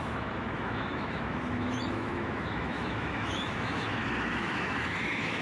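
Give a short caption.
Loud, steady road traffic noise with several vehicles passing by one after another.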